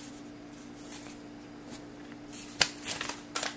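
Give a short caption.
Computer clicking: irregular sharp clicks, about a dozen in small clusters, over a faint steady hum.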